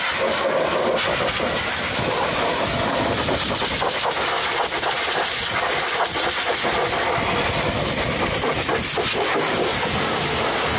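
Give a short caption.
High-pressure washer jet spraying water onto a truck's steel wheel rim and tyre: a loud, steady hiss with the spatter of water coming off the wheel, its tone wavering as the jet moves over the surface.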